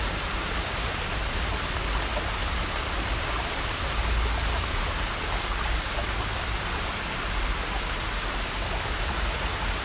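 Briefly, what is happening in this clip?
Steady, even rushing noise of wet forest-floor ambience, with an uneven low rumble underneath.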